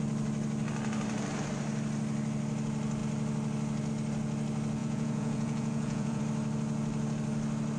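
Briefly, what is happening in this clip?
Heavy truck's diesel engine running steadily, heard inside the cab as a loud, even low drone while the rig coasts down a long grade.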